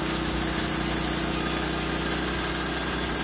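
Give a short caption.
Norwood HD38 portable band sawmill's small gasoline engine running steadily under load as its band blade cuts lengthwise through a maple log.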